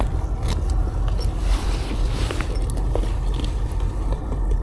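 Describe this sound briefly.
Water sloshing and dripping in buckets, with a few short splashes, as small horse mackerel are moved by hand into a mesh live-bait keeper. A steady low rumble runs underneath.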